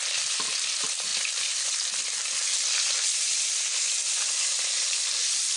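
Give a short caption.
Two taki fish (spotted snakehead) frying in hot oil in a blackened karahi: a steady sizzling hiss.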